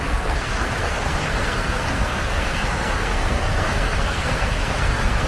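Steady rushing of wind and tyre noise with a low rumble, heard while riding an electric scooter along a paved park trail.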